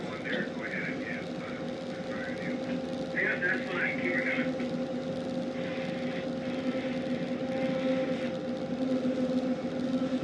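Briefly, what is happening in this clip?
Tugboat diesel engines running steadily under load while pushing a barge, a constant low hum, with water rushing past the bow.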